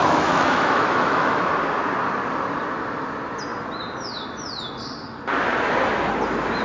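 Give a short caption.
Street ambience: small birds chirping in short, quick falling notes.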